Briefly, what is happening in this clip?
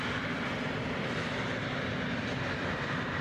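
Embraer regional jets' turbofan engines, loud and steady throughout.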